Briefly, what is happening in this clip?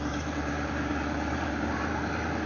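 Diesel passenger train pulling out of the station, its engine running with a deep steady hum and a pitch that rises slowly as it gathers speed.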